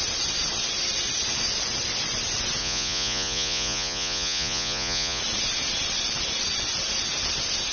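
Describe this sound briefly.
Handheld electric angle grinder grinding the steel blade of a chaff cutter to sharpen its edge: a loud, steady grinding hiss of the disc on the metal.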